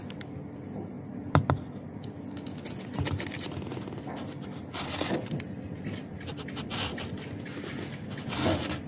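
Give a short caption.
A kitten's paws and claws stepping and scraping on the cardboard floor of a box: scattered soft taps and scratches.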